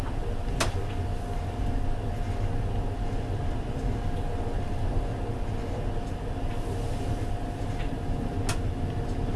Żabikowska, Luboń, poland - working on the doors
two men working on the door in the train.
2 x dpa 6060 mics.
województwo wielkopolskie, Polska, 29 June 2022